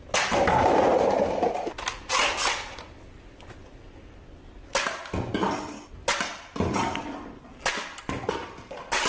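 Toy foam-dart blaster firing at a stack of paper cups and plastic bowling pins: a long clatter of cups tumbling about half a second in, then several more sharp knocks and shorter clatters as further cups and pins are hit and fall.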